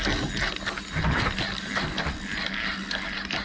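Spinning reel being cranked, reeling in a hooked fish, with small quick ticks from the reel and one thump about a second in.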